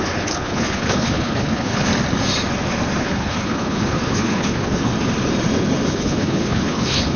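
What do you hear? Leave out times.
Steady engine and road noise of a moving single-deck bus heard from inside the passenger cabin.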